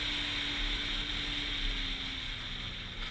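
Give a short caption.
Arctic Cat snowmobile engine riding along a trail.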